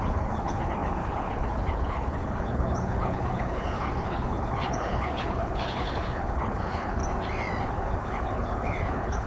Moorlinse, Berlin-Buch, Deutschland - pond ambience at night
at night at the Moorlinse pond, heavy impact of the nearby Autobahn ring, I have hoped for wind from north/east, which would silence traffic noise... however, many bids, bats, frogs and two passing-by S-Bahn trains, among other sounds.
(SD702, DPA4060)